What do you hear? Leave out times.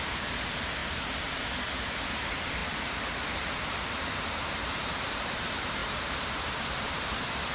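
Water pouring over a dam's weir wall into a pool: a loud, steady rush.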